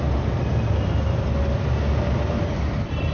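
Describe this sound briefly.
Steady rumble of close road traffic, scooter and bus engines running.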